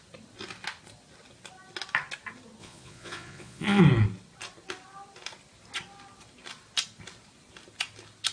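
Close-up crunching and chewing of crisp deep-fried frog wrapped in a mango leaf: irregular sharp crackles throughout, with a brief falling vocal sound about three and a half seconds in.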